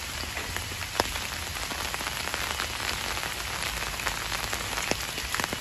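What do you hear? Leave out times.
Steady rain falling, with many separate drops heard striking, over a steady low rumble.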